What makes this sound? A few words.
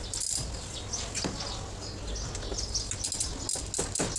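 ratchet wrench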